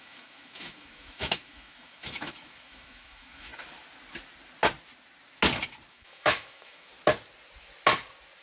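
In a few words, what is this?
wood chopping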